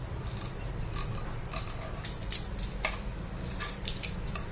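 Metal fluted pastry wheel rolling along the edge of a folded karanji on a plastic cutting board, trimming and crimping the dough: a string of short, light ticks and scrapes.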